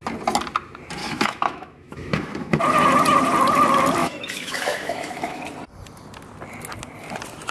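A coffee machine brewing into a mug. A few clicks and knocks come first, then about a second and a half of loud, steady pump hum and hiss, followed by a quieter run of coffee pouring into the cup.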